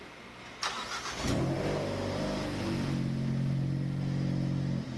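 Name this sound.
car engine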